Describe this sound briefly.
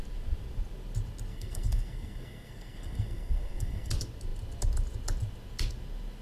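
Typing on a computer keyboard: irregular key clicks, a few of them much sharper than the rest.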